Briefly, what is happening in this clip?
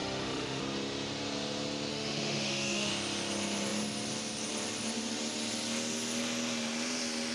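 Light-limited pro stock pulling tractor's turbocharged diesel engine running at full throttle under load during a pull.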